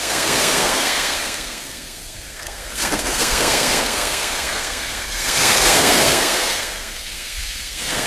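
Sea surf washing onto a beach, rising and falling in surges every couple of seconds, the loudest about five and a half seconds in, with wind rumble on the microphone.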